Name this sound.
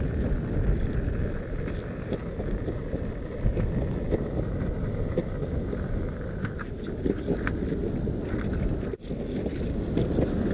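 wind noise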